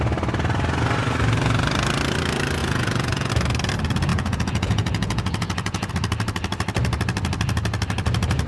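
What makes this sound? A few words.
quad bike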